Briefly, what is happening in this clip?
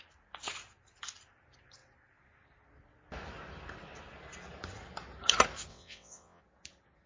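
Tennis rally on an outdoor hard court.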